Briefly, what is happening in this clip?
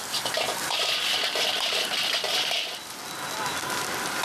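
Metal ladle scraping and clanking against a steel wok while rice is stir-fried, with many sharp knocks over a steady hiss.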